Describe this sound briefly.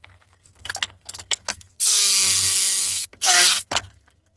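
Woodworking at a bench: short runs of a cordless power tool, one sliding down in pitch, among knocks and scrapes of wooden battens handled and laid on the workbench.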